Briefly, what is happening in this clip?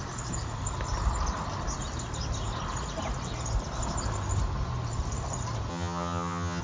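Rabbits eating seeds from a metal feeder.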